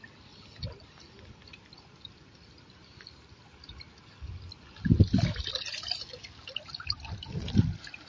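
Shallow river water sloshing and dripping as a mesh net trap full of fish is worked and lifted. Faint at first, then two louder sloshes about four and a half and seven and a half seconds in.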